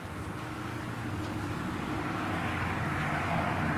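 Distant engine drone: a steady low hum that swells slightly toward the end.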